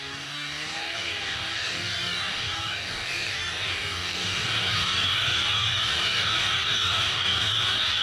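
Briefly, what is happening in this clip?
Snowmobile engine running while riding over snow, its pitch rising and falling with the throttle.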